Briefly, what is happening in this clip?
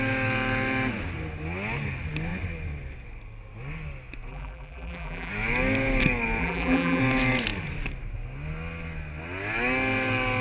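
Ski-Doo snowmobile engine revving up and down repeatedly while the sled ploughs through deep powder snow.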